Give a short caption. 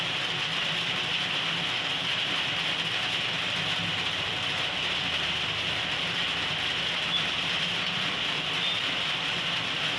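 Steady heavy rain falling, an even hiss, with a low steady hum beneath it.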